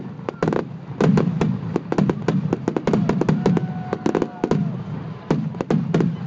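Fireworks display: aerial shells bursting in a rapid run of sharp bangs, several a second, thinning out over the last second.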